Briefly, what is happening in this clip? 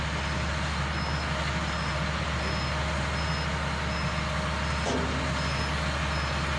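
Heavy diesel engine running steadily, with a faint high-pitched backup-style alarm beeping over and over.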